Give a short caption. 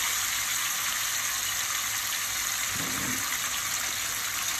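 Minced garlic and a spoonful of dark sauce sizzling loudly in hot oil in a metal pan. The sizzle starts suddenly as the sauce goes in, and a metal spatula scrapes and stirs against the pan.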